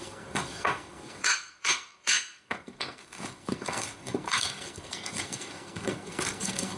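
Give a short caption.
Claw hammer striking a steel pry bar to drive it between a wooden pallet base board and its spacer block, each blow a sharp metallic clink. A few single blows give way to a stretch of lighter, irregular knocks.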